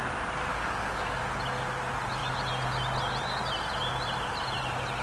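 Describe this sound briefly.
Outdoor ambience: small birds chirping repeatedly over a steady background hiss.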